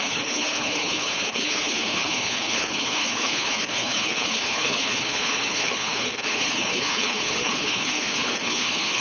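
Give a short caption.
Ninja Professional 1100-watt blender running on its highest speed, puréeing a thick carrot soup into a smooth bisque.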